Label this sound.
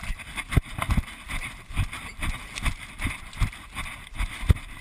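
footsteps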